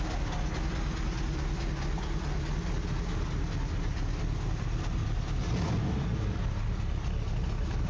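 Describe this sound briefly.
Camaro's Corvette V8 engine idling loudly and steadily, its sound sitting low.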